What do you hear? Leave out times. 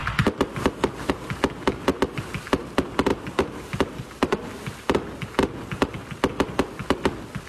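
Multi-shot consumer fireworks cake firing.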